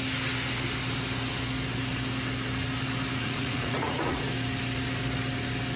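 Worcestershire sauce going into a hot pan of butter, olive oil, garlic and herbs, sizzling sharply as it hits and then sizzling steadily, with steam rising. A steady hum runs beneath, and there is a small clink about three and a half seconds in.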